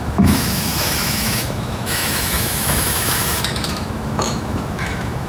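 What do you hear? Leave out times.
Aerosol spray-paint can hissing faintly in a few long bursts with short breaks between them, as black paint is sprayed onto the water surface for hydro dipping.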